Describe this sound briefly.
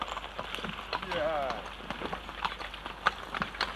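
Hooves of a two-horse hay cart clopping on a rough, muddy dirt road.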